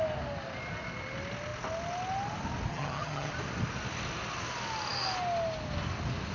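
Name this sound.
siren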